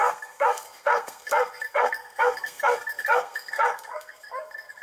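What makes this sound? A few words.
dog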